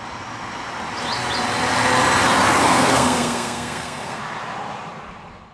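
BMW E30 320i Touring with its M20 2.0-litre inline-six driving past on a wet road. Engine and tyre hiss swell as it approaches, peak about two and a half seconds in, then die away as it leaves, cutting to silence at the very end.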